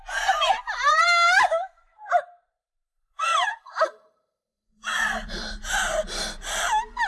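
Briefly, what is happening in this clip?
A woman screaming in labor: several long, strained screams.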